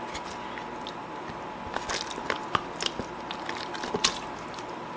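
Silicone spatula scraping gelled broth out of a plastic tub and dropping it into a stainless steel pot: soft squishing with scattered clicks and taps, a few sharper ones in the middle, over a faint steady high hum.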